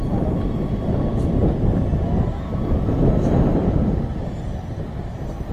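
Wind buffeting the camera's microphone: a low, uneven rumble that swells about three seconds in and eases off near the end.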